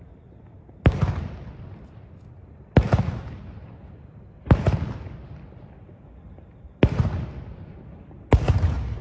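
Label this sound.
fireworks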